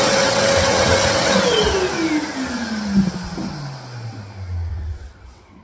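Electric paint sprayer's turbine unit running loud and steady, then switched off about one and a half seconds in. Its whine falls steadily in pitch as the turbine winds down, fading out over about four seconds.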